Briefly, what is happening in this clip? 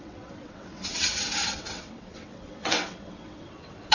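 Whole spices (black peppercorns, green cardamom pods, cloves) tipped from small glass bowls into a dry stainless steel pan, rattling and pattering onto the metal in about five short pours.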